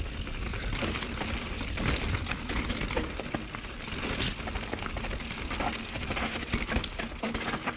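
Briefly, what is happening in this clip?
Mountain bike descending a rough dirt trail: a steady rush of tyre and wind noise on the bike-mounted camera, full of rattling, clicks and knocks from the bike over rocks and roots.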